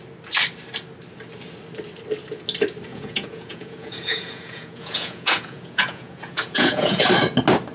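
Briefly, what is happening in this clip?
Hands tearing open a paper packet of kefir starter and handling a glass jar: scattered small clicks and rustles.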